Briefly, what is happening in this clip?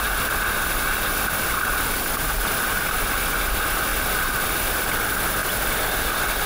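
Skis sliding over packed, tracked snow.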